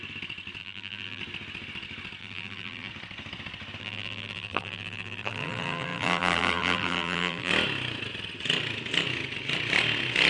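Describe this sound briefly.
A 140 cc pit bike's single-cylinder four-stroke engine.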